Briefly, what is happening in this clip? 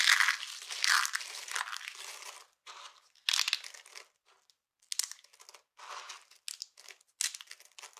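Dry soap spirals and flakes being crushed and broken apart by hand, crackling and crunching.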